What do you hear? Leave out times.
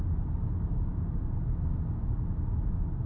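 Steady interior drone of a Kia Sorento 1.6 T-GDI turbo petrol hybrid cruising at highway speed: a low four-cylinder engine hum under tyre and road noise, with no change in pace.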